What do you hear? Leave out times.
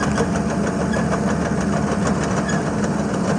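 XCMG XE55DA midi excavator's diesel engine running steadily, its note swelling a couple of times as the hydraulics work.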